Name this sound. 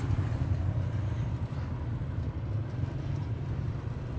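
traffic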